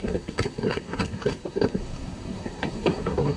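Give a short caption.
Scattered clicks and small knocks of wood and metal as the oiled wooden handle is worked onto the crank arm of a Peugeot Frères A1 coffee grinder.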